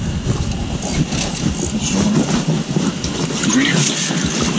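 Rustling and irregular clicking handling noise as an angler plays a hooked fish up through an ice hole, with low murmured voices.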